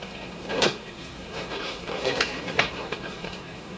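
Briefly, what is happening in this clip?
Thin plastic bag crinkling and rustling as it is handled.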